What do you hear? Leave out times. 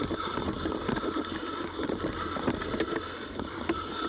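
Mountain bike rolling down a muddy, rooty forest trail: steady tyre and drivetrain noise with frequent knocks and rattles from bumps, dropping away briefly a few times.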